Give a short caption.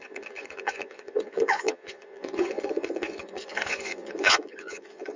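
Small irregular clicks and scrapes of a hex key and wrench working the adjusting screws and lead screw on a Proxxon MF70 mini milling machine's metal column and head.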